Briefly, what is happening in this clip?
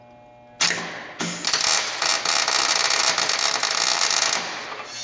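Pneumatic air hammer fitted with a pin punch, hammering rapidly at the seized bolts of a Caterpillar 3406A's turbocharger turbine casing.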